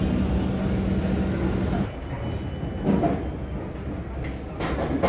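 Airport terminal background noise: a steady hum with a low drone that stops abruptly about two seconds in, then quieter hall noise with a few short knocks.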